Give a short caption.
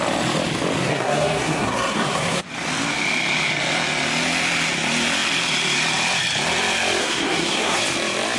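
Off-road dirt bike engines revving up and down on the throttle, more than one at a time.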